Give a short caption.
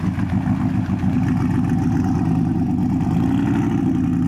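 Lifted Chevy Silverado Z71 pickup's engine running and being revved, the pitch rising and falling several times.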